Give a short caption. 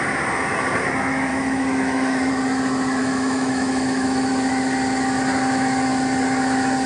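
A Sany crane's air-conditioning system running with its compressor working during a refrigerant recharge, over the crane's running engine. A steady mechanical hum.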